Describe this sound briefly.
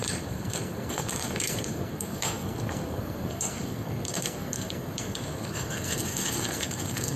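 Scattered light clicks and taps of plastic pearl beads and sequins being picked up and dropped onto slime in a ceramic dish, with a few brief rustles of small plastic bags.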